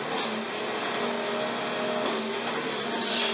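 Demolition excavator's diesel engine and hydraulics running steadily with a low hum, and a brief hiss about three seconds in.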